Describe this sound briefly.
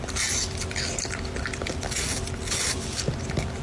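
A dog crunching and chewing a piece of apple held out by hand: irregular crisp crunches and bites.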